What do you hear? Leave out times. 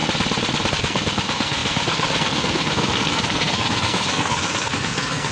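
Kaman K-MAX helicopter's intermeshing twin rotors and turbine engine running.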